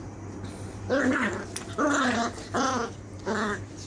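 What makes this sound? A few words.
puppy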